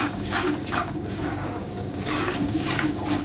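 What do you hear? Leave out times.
Wooden spatula stirring and scraping thick semolina upma around a frying pan, in short irregular scraping strokes.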